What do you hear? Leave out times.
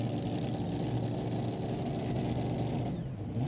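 Mini rod pulling tractor's engine running at a steady high pitch.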